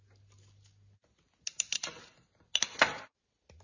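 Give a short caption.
Knife cutting through a raw rack of ribs.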